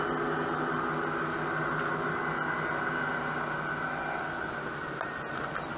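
A steady hiss with a faint hum under it, broken about four and a half seconds in by a sharp knock and then a lighter one as a small fish on a line is swung up against the bridge railing.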